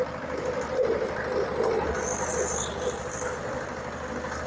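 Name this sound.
engine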